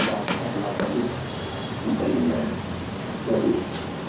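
Three sharp clicks in quick succession, the last a little farther apart than the first two.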